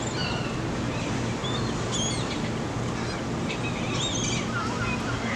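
Gulls calling: several short, high calls in separate bouts over a steady background noise.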